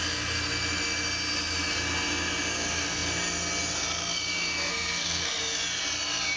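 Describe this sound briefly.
Table saw's 10-inch blade running, with its motor underneath.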